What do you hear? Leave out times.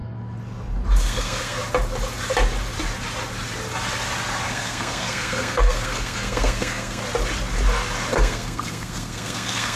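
Kitchen faucet running onto leafy greens in a metal colander, rinsing them.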